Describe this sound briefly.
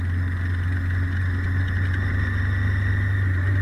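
Honda NT700V Deauville motorcycle's V-twin engine running in city traffic.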